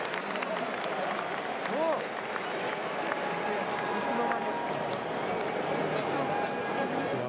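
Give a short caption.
Football stadium crowd: a steady din of many voices talking, with scattered clapping.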